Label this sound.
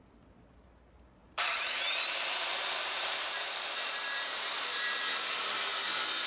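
circular saw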